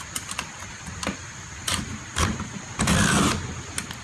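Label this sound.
gas burner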